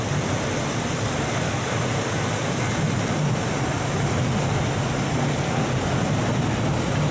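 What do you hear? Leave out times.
Narrow-gauge forest-railway steam locomotive of 1928 hauling a short passenger train past at low speed.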